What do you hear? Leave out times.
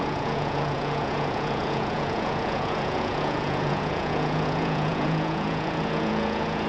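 Turbocharged diesel Pro Stock pulling tractor running hard under load.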